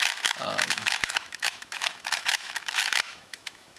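A lubed DIY 3x3 Rubik's cube faced with glued-on LEGO 2x2 tiles being turned fast by hand: a rapid run of plastic clicks and clacks as the layers snap round. It thins out to a few scattered clicks a little over three seconds in.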